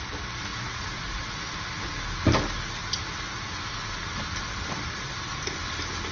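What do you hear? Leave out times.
Shoyu ramen broth bubbling at a rolling boil in a pot, a steady hiss, with scattered light clicks and knocks from handling at the pot.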